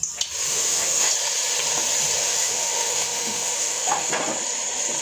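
Raw pork pieces tipped into hot oil in a cooking pot, starting to sizzle suddenly about half a second in and frying steadily. A couple of light knocks come near four seconds in.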